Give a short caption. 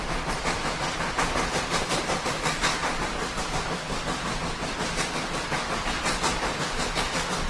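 Reading & Northern steam locomotive 425 working its train.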